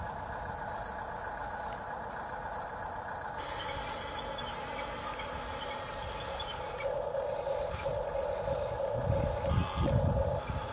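Electric drive motors of an RC tracked bulldozer whining steadily as it drives over sand. The whine grows louder in the second half, with a louder, rougher stretch near the end.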